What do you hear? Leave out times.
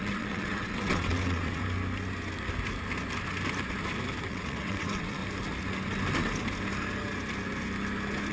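ATV (quad) engine running steadily under load as it climbs a snowy trail.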